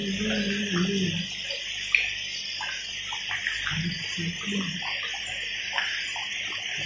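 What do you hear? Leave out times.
Balushahi dough rings deep-frying in hot oil.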